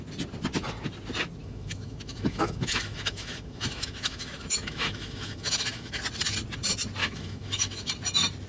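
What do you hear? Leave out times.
Scattered clinks, knocks and short scrapes of metal parts being handled at a workbench vise, with quiet gaps between them.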